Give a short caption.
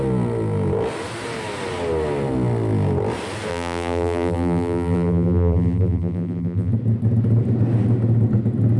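Yamaha-based racing underbone motorcycle engines free-revving on a paddock stand.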